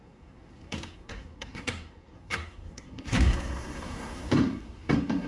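Sliding glass balcony door being unlatched and opened: a run of handle clicks and rattles, then a longer sliding rumble a little past halfway and two sharp knocks near the end. A steady outdoor hiss follows once the door is open.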